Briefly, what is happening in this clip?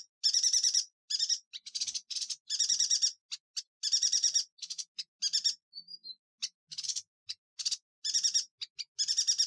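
Yuhina singing.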